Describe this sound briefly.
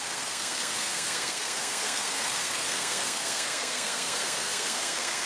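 Waterfall and rocky stream rushing, a steady hiss of falling and tumbling water.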